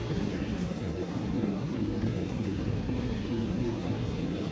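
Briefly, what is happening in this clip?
Freight train of empty double-stack container well cars rolling past close by: a steady rumble of steel wheels on the rails.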